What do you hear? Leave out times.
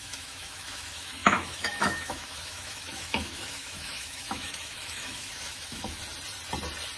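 Salmon cubes and onion sizzling in a non-stick frying pan while a wooden spatula stirs them, with a steady frying hiss and irregular knocks and scrapes of the spatula against the pan.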